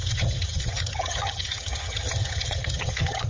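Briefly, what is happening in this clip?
Underwater water noise as the diver moves: a steady rushing, bubbling sound with many scattered sharp clicks and knocks.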